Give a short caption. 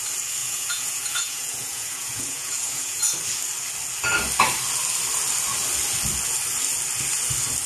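Mince beef and onions sizzling steadily in a frying pan as a chili con carne seasoning sauce is poured in and stirred.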